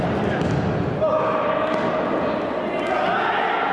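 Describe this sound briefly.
Futsal match in a large echoing gym hall: players shouting.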